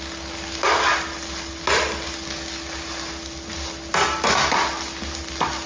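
Metal spatula scraping and knocking against a nonstick frying pan as it chops up and turns a pancake: scattered sharp clicks and scrapes, with a quick cluster of them about halfway through.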